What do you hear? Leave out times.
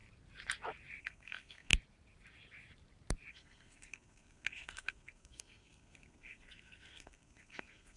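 Irregular crunching of steps in deep snow as a small dog bounds through it on a leash.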